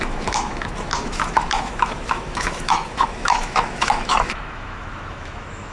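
Hooves of two horses clip-clopping on an asphalt road as they walk past, several strikes a second, growing louder as they come close. The hoofbeats cut off suddenly just before four and a half seconds in, leaving a quieter steady rushing background.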